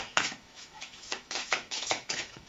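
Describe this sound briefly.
A deck of oracle cards being shuffled by hand.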